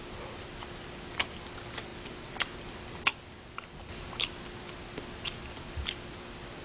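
Close-up eating sounds from chopsticks and chewing: sharp, irregular clicks and mouth smacks, roughly one a second, over a faint steady hum.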